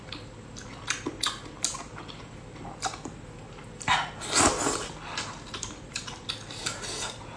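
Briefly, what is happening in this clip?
Wet chewing and lip-smacking clicks from eating soft octopus tentacles.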